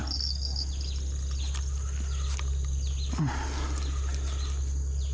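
Open-air riverbank ambience: a steady high-pitched drone over a low hum, broken by two short vocal-like sounds that fall quickly in pitch, one at the start and one about three and a half seconds in.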